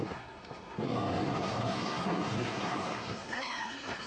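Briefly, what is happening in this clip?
A sharp knock.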